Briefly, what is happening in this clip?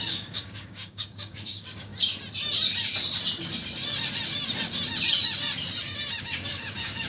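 Caged finches and lovebirds calling in many short, sharp chirps and squawks, with wing fluttering.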